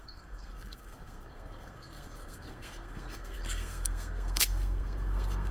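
Footsteps on a dirt track, with small birds chirping faintly in the background. From about halfway a low rumble of wind on the microphone builds, and one sharp click stands out near the end.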